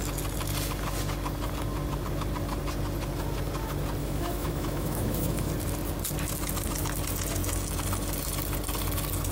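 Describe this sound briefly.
Guinea pig chewing foxtail grass stems: faint, rapid fine crunching clicks that go on and on.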